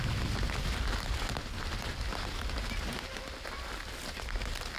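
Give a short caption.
Mountain bike tyres rolling over a leaf-covered forest trail.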